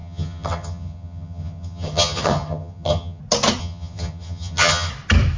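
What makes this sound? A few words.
blender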